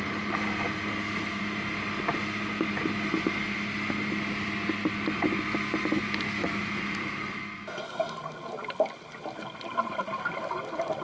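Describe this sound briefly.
A boat engine running steadily, with a few clicks. After a cut, the muffled underwater sound of scuba diving, with long loud rushes of a diver's exhaled regulator bubbles.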